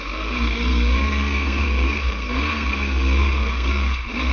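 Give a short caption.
Dirt bike engine running at low trail speed, its revs rising and falling constantly as the rider works the throttle over rocks.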